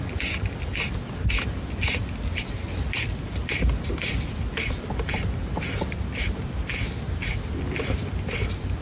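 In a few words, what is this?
fly line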